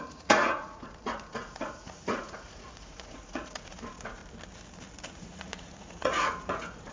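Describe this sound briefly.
Spatula scraping and tossing fried rice across a hot flat-top griddle, the rice sizzling steadily underneath.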